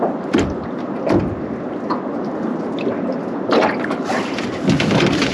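Two sharp knocks about a second apart, then a few seconds of clattering and scraping near the end: fishing gear being handled and knocked against the hull of a small aluminium boat while packing up.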